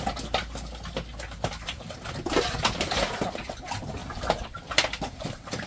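Birds calling softly, with many short clicks and taps throughout.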